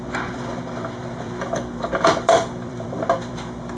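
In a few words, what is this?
clamp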